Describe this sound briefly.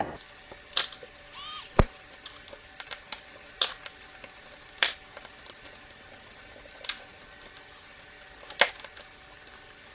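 Scattered sharp clicks and taps of hand tools on small machine screws, about seven spread out.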